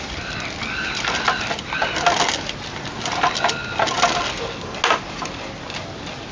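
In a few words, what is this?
lathe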